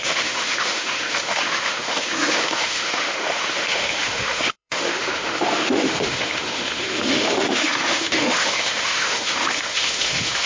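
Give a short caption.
Water from a garden hose pouring and splashing into a steel basin of cow offal as it is washed, steady and loud, with a few louder splashes.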